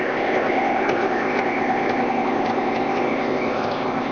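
Electric model freight train running close by: a steady whir of its motor and gearing, with the wheels rolling along the track and a few faint ticks.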